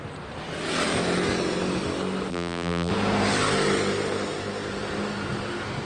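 Small motor scooter engine running at a steady pitch while riding, with wind rushing over the microphone; the rush swells loudest about three and a half seconds in.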